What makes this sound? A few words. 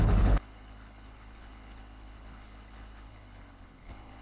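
truck engine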